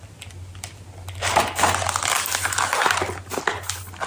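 Pages of a spiral-bound book being leafed through and handled: faint paper rustling with quick crinkles, busier from about one and a half seconds in.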